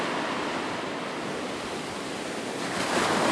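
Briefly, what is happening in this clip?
Ocean surf.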